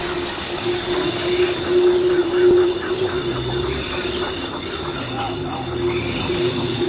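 Seals calling underwater: repeated chirps and short trills over a steady low tone, with high pulsed whistles, ending in a fast downward-sweeping call.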